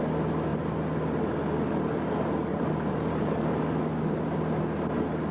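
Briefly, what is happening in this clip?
Cessna 150's Continental O-200 four-cylinder engine and propeller heard from inside the cabin.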